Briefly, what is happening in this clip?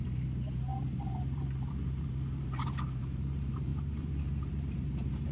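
Steady low diesel drone of an excavator feeding brush into a tracked horizontal wood grinder, with a few short knocks.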